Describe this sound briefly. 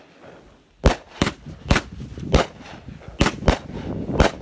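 Two 200-gram consumer firework cakes firing together: a fast string of sharp bangs as shots launch and burst.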